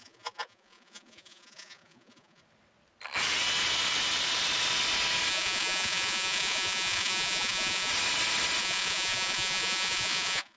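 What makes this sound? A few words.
rotary hammer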